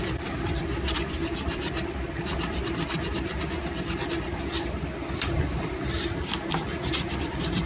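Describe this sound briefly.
Oil pastel scribbling on creased, folded drawing paper: faint, quick back-and-forth rubbing strokes.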